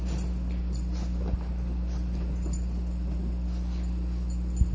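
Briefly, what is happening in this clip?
Small dog scratching and burrowing in a pile of blankets: soft repeated rustling and scratching of fabric with faint jingling, over a steady low hum. A few sharp clicks stand out.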